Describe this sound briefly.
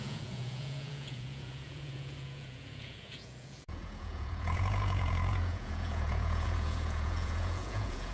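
Diesel farm tractor engines working hard through a mud pit, their pitch rising and falling with the throttle.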